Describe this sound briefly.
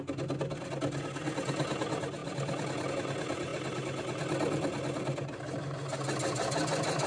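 Record Power wood lathe spinning a walnut bowl blank while a small hand-held blade scrapes the turning wood beside the tailstock: a steady rasping cut over the motor's hum.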